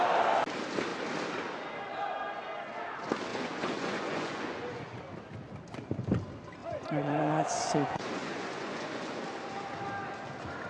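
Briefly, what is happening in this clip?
Badminton arena sound during a doubles rally: sharp racket strikes on the shuttlecock amid crowd noise.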